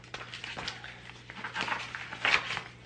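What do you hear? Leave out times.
Paper rustling as the pages of a picture book are handled and turned, in several short rustles.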